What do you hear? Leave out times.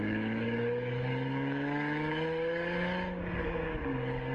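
A 2005 Acura TL's 3.2-litre V6 through an exhaust with the mid muffler, resonator and third catalytic converter deleted, heard under way.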